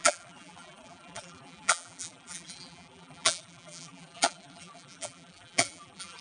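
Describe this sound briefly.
Heavy cleaver chopping through cow's feet, bone and hoof, on a wooden chopping block.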